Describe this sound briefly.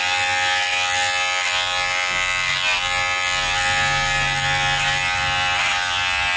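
Electric hair clippers running with a steady buzz as they cut short hair at the back of the neck.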